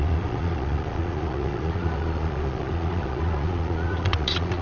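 Steady low rumble of engine and road noise inside a car's cabin, with a few light clicks near the end.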